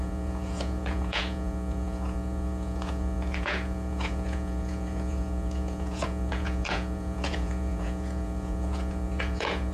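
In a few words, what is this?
cards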